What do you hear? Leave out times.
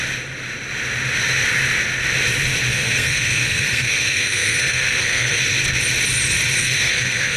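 Skis hissing and scraping over groomed snow, with wind rushing on the camera's microphone as the skier goes downhill.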